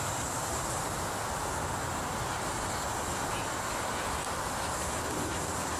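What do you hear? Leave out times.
Miniature steam locomotives running slowly along the track, with a steady hiss of steam escaping around the cylinders and wheels.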